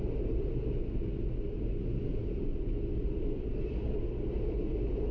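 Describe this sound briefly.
Lint 41 diesel railcar running at speed, heard from the cab: a steady rumble of engine and wheels on the rails.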